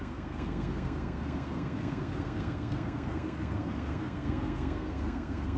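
A steady low rumble of background noise with no clear beginning or end.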